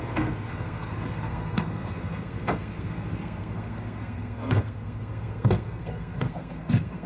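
Knocks and clunks of hands and tools working at the propeller shaft and dripless shaft seal down in a sailboat's engine space, with three louder knocks about a second apart in the second half, over a steady low hum.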